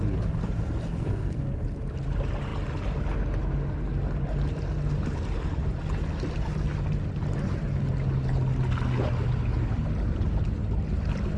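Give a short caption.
Sea water washing and lapping against shore rocks, with wind on the microphone.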